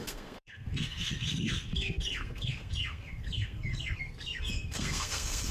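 Hyundai Venue engine running at start-up with a low, uneven rattle, the starting rattle the owner says comes for 30 to 40 seconds after starting. Birds chirp over it in quick falling calls, about three a second, until about four and a half seconds in, when a steady hiss takes over.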